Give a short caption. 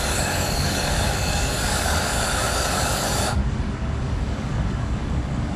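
Aerosol engine and fuel-system cleaner spraying from the can in hissing bursts.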